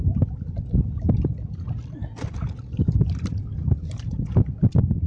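Water slapping against a small boat's hull, with wind rumbling on the microphone and scattered short knocks.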